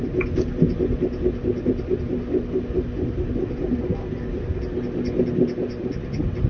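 A steady low machine hum runs throughout, with a few faint small clicks.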